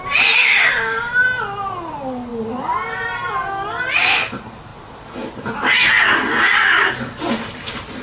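Cat-fight-like yowling: long wavering wails that slide down and then back up in pitch, broken by five harsh hissing snarls, the loudest near the start, around the middle and near the end.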